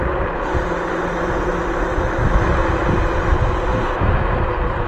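Bluetran Lightning 72V electric scooter riding along, with wind buffeting the microphone and a steady road-noise hiss, and a faint steady hum from the motor.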